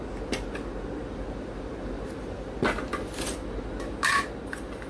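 Hard plastic model-kit parts clicking and knocking as they are handled and set down: a few short clacks, a sharp one about three seconds in and the loudest a little past four seconds, over a steady low room hum.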